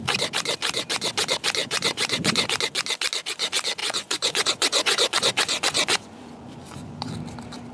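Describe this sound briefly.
Leatherman Wave multi-tool scraping a hardwood stick into fine tinder shavings: a quick run of short rasping strokes.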